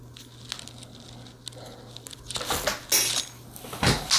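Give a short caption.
Handling noise from a clip-on phone camera lens being fitted onto a phone.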